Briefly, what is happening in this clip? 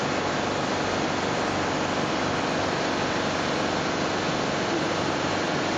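A foundry's centrifugal casting machine spinning with a steady, loud mechanical drone. A couple of faint steady tones run through it while molten steel is poured from a bottom-pour ladle into the spinning mould.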